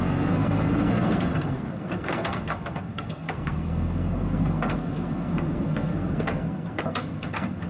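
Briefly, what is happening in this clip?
JCB 3DX backhoe loader's diesel engine running and revving up and down in several long swells as the machine drives and works, with scattered knocks and clanks in between.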